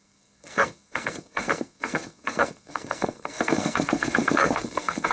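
Hobby RC servos whirring in short bursts as the transmitter stick is moved, their motors and gear trains buzzing with each move. The bursts come about every third of a second at first, then run close together and almost without pause from a little over halfway in.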